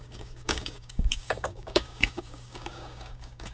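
Cardboard mailer box being opened by hand, the tape on its sealed sides broken and the lid flaps lifted: scattered scratchy clicks and taps over light rustling, busiest in the first half.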